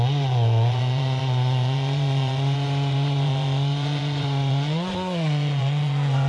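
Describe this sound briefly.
Two-stroke chainsaw cutting through large pine logs. The engine pitch rises and falls over and over as the saw is throttled up and bogs down in the cut.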